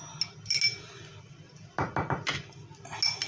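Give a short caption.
A spoon clinking against cut-glass dessert cups as crumbs are spooned into them.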